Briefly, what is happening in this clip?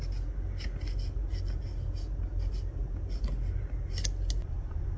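Small metal pry tools and spudgers clicking, tapping and scraping against the parts and frame of an opened iPhone 14 Pro as the charging port assembly is worked loose.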